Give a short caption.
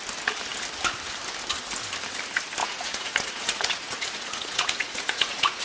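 Steady patter of rain and water drops falling in a slot canyon: a constant hiss with many small, irregular drip ticks.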